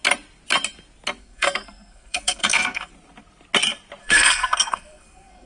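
Kulukki sharbat being shaken in a drinking glass capped with an upturned steel tumbler: a run of irregular sharp clinks and knocks of glass against steel, ending in a louder, longer clatter about four seconds in.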